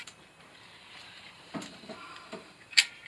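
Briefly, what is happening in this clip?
Caulking gun clicking as construction adhesive is squeezed out in spots: about five short, sharp clicks of the trigger, irregularly spaced.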